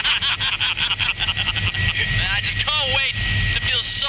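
Light helicopter in flight, heard from inside the cabin: a steady high whine over a low rotor rumble. In the second half, men's voices whoop and cry out in rising-and-falling calls over the engine.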